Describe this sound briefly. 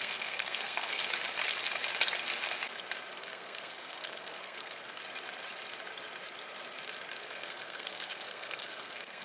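Starch-coated fish pieces deep-frying in a shallow amount of oil in a small nonstick saucepan.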